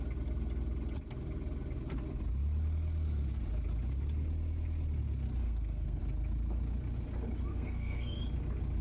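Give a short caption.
Hyundai H100 motorhome under way on the road: a steady low engine and road rumble.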